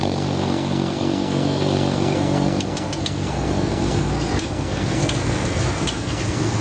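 Metal spatula clinking and scraping against an aluminium wok as fried rice is stirred, a few sharp clinks about two and a half seconds in and more near the end, over a steady low mechanical hum.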